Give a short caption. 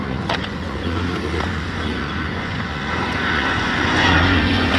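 Steady engine and road noise of a moving vehicle, with a constant low hum and a few sharp rattles.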